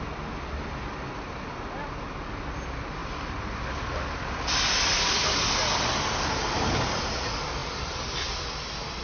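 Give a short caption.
Diesel double-decker bus idling at a stop amid street traffic.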